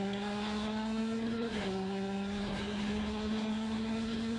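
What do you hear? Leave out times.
Legend car's motorcycle-derived four-cylinder engine under hard driving, heard from inside the cockpit.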